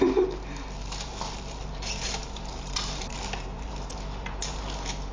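Close-up chewing of crunchy chicken feet: irregular crisp crunches and clicks as they are bitten and chewed, over a steady low hum.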